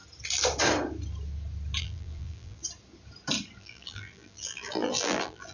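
Light handling sounds of wet ketapang (Indian almond) leaves being held and torn over betta containers: five or six short soft rustles and knocks a second or so apart, with a low rumble about a second in.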